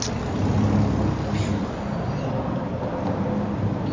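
A low, steady rumble of outdoor street background, like distant traffic, runs under a pause in the dialogue.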